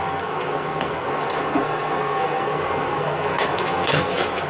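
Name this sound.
spoon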